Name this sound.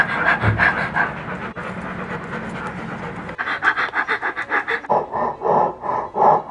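dog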